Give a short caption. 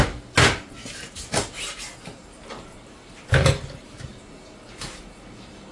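Kitchen knife chopping raw chicken pieces on a plastic cutting board.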